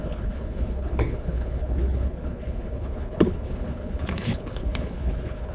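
A wine glass is set down on a wooden table with a single small knock about three seconds in. A second later comes a brief hissing spurt as the taster spits out the wine, then a light click.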